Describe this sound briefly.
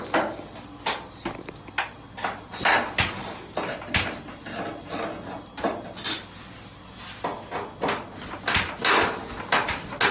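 Irregular clicks, taps and knocks of a screwdriver working screws out of a washing machine's metal front panel, with a few louder knocks among them.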